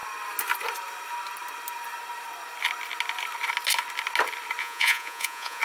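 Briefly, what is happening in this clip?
Irregular sharp clicks and light knocks as a circuit board is handled and clipped into the metal arms and alligator clips of a helping-hands clamp.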